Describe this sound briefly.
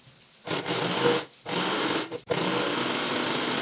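Industrial coverstitch machine (galoneira) sewing bias binding onto a fabric edge through a binder attachment.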